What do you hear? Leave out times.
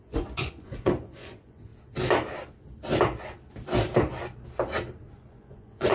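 Kitchen knife chopping an onion on a plastic cutting board.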